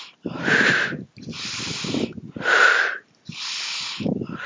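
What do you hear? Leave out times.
A woman breathing hard and rhythmically while doing crunches.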